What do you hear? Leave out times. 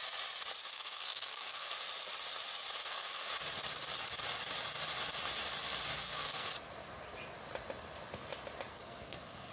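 Shredded cabbage sizzling in hot oil in a kadai, a loud, steady frying hiss.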